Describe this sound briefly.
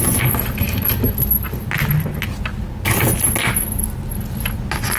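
Metal key rings and resin keychain pendants clinking and jingling as they are set down one by one on paper: irregular clusters of light metallic chinks with short quiet gaps between.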